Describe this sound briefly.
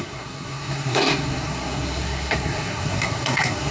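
Spatula knocking and tapping against a pan of fried rice.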